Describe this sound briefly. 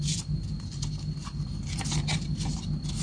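Folded paper rustling and crinkling as it is handled and creased by hand, in many short bursts with a few louder, longer crinkles spread through.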